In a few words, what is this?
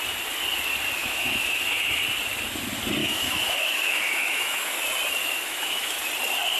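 waves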